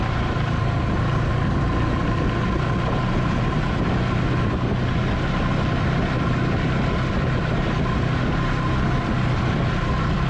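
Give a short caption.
Ski-Doo Expedition SE snowmobile running at a steady trail-riding speed, heard from on board the sled: an even engine-and-track drone with a thin steady tone over it.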